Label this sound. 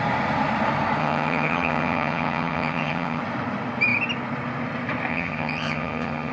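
bird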